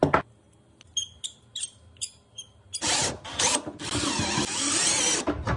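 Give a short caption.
Hand work on metal hardware: a run of sharp metal clicks and knocks.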